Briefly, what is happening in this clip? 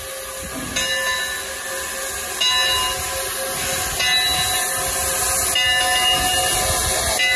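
Eureka & Palisade No. 4, a 4-4-0 steam locomotive, standing and hissing steam.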